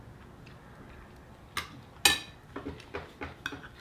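Cutlery clinking against a glass dish: two sharp clinks about half a second apart near the middle, the second the louder with a short ring, then several lighter taps.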